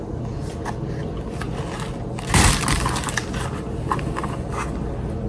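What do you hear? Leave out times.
Amazon shipping mailer being torn and handled.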